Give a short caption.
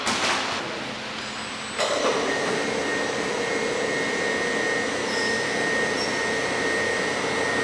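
Automatic stretch-hood wrapping machine running: its drive motors give a steady hum with a higher whine as the film-handling heads travel over the refrigerator.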